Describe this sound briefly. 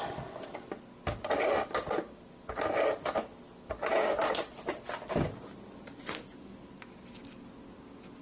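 Paper and crafting tools being handled on a cutting mat.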